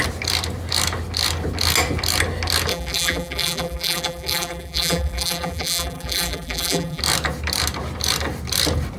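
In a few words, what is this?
ratchet wrench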